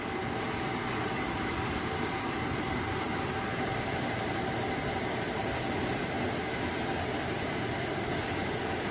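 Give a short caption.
Steady low rumbling background noise with a faint constant hum, unchanging throughout.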